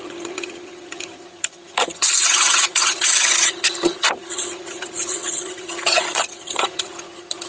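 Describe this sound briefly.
Sanding sponge rubbed back and forth in repeated strokes against a plastic model part, smoothing off moulding flashing.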